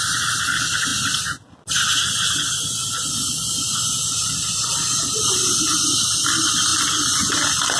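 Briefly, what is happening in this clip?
Valspar aerosol spray paint can spraying in three runs of steady hiss.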